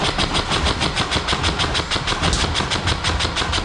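Airsoft electric rifles firing on full auto: a fast, steady clatter of shots, about ten a second, that keeps on without a break.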